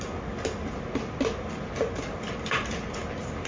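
Spatula scraping a metal mixing bowl as thick cheesecake batter is poured into a springform pan: faint, irregular light clicks and ticks, a few of them louder.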